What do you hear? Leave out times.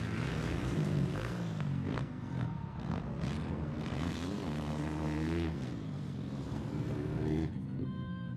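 Motocross bike engines revving hard as the bikes race past on a dirt track, several engines at once, their pitch rising and falling with the throttle.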